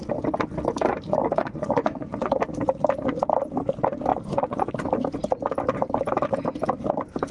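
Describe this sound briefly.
Hand-turned granite grinding stone: the round stone pestle is worked round in the hollow of the stone base, crushing garlic cloves and peppercorns into a wet spice paste.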